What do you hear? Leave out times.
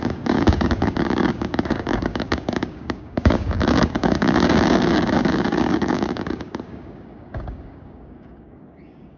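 Fireworks display: a dense barrage of aerial shells bursting in rapid succession over a continuous roar of bangs and crackle.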